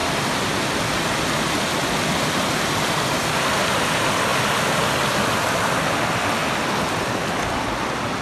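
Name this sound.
creek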